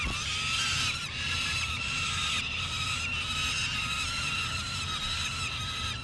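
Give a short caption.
Young peregrine falcons calling without a break, many harsh, repeated squealing cries overlapping. A steady low hum runs underneath.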